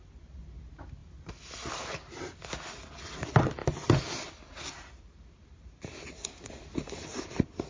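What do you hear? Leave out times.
Fingers handling a cardboard box and picking at its tape seal: scraping and rustling of paperboard with a few sharp taps and clicks.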